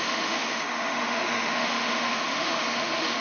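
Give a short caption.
Wood lathe running while a hand-held gouge cuts into a spinning wooden blank: a continuous scraping hiss over a steady motor hum, its character changing a few times.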